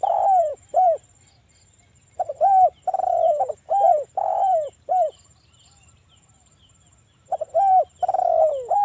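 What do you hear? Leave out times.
Spotted dove cooing.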